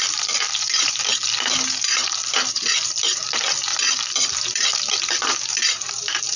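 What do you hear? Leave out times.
Minced garlic sizzling in hot oil in a wok, with a metal ladle scraping and knocking against the wok over and over as it is stirred.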